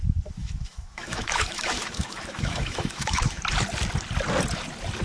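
Canoe paddle strokes: water splashing and dripping off the blade, with small knocks, starting about a second in, over a low rumble.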